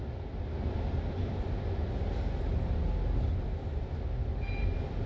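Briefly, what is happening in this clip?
MAN A95 Euro 5 double-decker bus under way, heard from inside: steady engine and road rumble.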